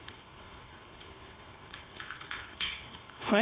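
Computer keyboard keystrokes: a few single clicks, then a quick run of several taps about two seconds in, as a class name is typed and entered in the code editor.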